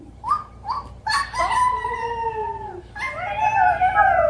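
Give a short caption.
Children howling in imitation of dogs: several long, falling howls, some overlapping.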